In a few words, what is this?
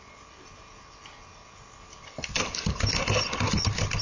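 computer keyboard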